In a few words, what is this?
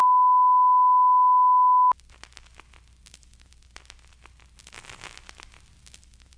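test tone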